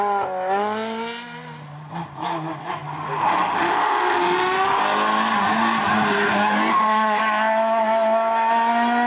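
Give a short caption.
Rally cars at speed on a tarmac stage, one after another, their engines revving hard with the pitch climbing and dropping through gear changes and on and off the throttle.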